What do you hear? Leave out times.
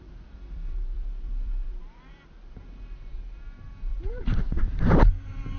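Snowmobile engines revving up and down in repeated blips.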